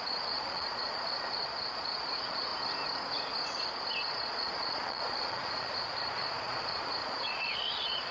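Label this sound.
insects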